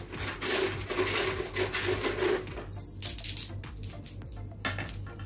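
Hands pressing and scraping potting soil in a steel plate: gritty rustling and scraping with light clinks against the metal, busiest in the first half.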